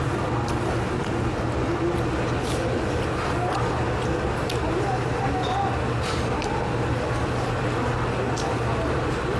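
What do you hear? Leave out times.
Eating at a table: chewing and scattered light clicks of metal chopsticks against dishes, over a steady low hum of room noise.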